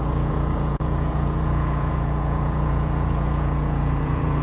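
Steady engine drone on an electrofishing boat, a constant low hum with a brief click and dropout about a second in.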